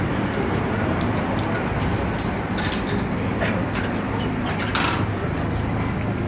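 Outdoor street ambience: a steady low rumble of traffic, with a few light clinks and short high chirps scattered through it.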